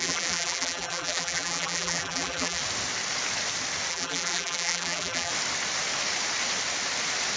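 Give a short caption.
Heavy downpour from an arriving downburst thunderstorm: a dense, steady hiss of rain on the street, roofs and garden.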